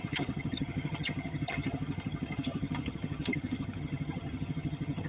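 Small engine on the boat running steadily with a fast, even chugging. About a dozen sharp light clicks and taps are scattered over it.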